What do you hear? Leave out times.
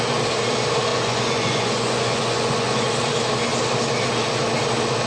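DEL SRC overcapper with its IVCL cap loader and can conveyors running: a steady, even mechanical hum with a faint high-pitched whine over it.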